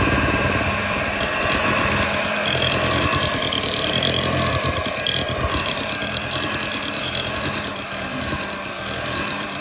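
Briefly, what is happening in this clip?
Electric hand mixer switched on and running steadily, its twin metal beaters churning flour into a soft butter cookie dough.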